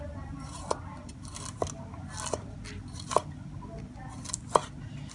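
Cleaver chopping long green beans on a round wooden chopping board: about seven sharp knocks of the blade striking the board, unevenly spaced roughly once a second, each with a crisp crunch as the beans are cut through.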